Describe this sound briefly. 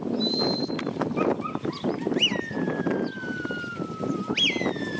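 A stockdog handler's whistle commands.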